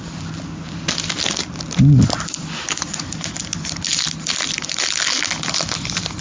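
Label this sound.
foil wrapper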